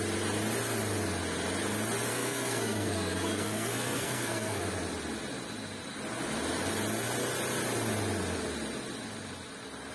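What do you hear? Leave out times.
A 2.9-litre turbo diesel engine in a 2001 Kia Carnival revving with a garden hose running water through its exhaust pipe, so that water sprays from the tailpipe as the pipe is flushed of carbon.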